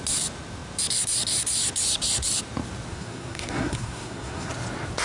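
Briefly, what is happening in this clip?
Red marker rubbed quickly back and forth across a clear sheet, underlining words in runs of rapid strokes.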